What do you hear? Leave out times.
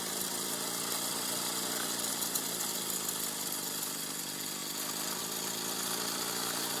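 Wilesco D14 model steam engine running steadily as it drives a six-legged walking mechanism, its sound wavering slowly.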